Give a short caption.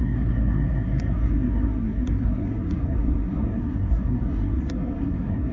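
Airbus A321-200 jet engines at takeoff thrust, heard inside the cabin as the airliner climbs just after liftoff: a loud, steady deep rumble with several steady whining tones above it.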